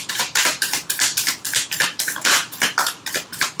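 A deck of Animal Spirit oracle cards being shuffled by hand, the cards slapping and clicking together in a quick steady run of about five or six strokes a second.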